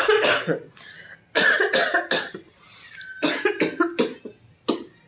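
A woman coughing repeatedly into her cupped hands, in four fits of several sharp coughs each, the last a single cough.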